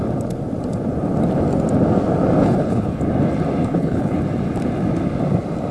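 A steady low rush of air through a campfire, with light crackling of burning wood. The rush swells in the middle.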